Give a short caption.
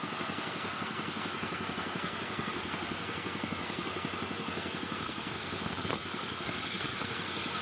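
Large band saw running steadily, its blade cutting through thick timber fed by hand, the cutting noise shifting a little as the wood is pushed through.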